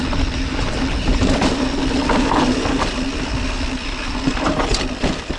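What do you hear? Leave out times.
Orbea Occam TR full-suspension mountain bike ridden fast down a dirt forest trail: tyres rolling over dirt and roots with frequent knocks and rattles from bumps, wind rumble on the camera microphone, and a steady hum underneath.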